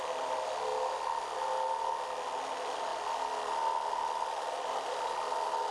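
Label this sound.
reciprocating saw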